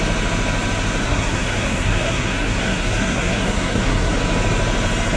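News helicopter's engine and rotor noise heard from inside the cabin through the crew's open microphone: a steady drone with a faint steady whine above it.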